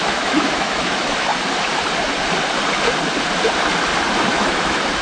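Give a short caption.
Steady, even rush of a small waterfall.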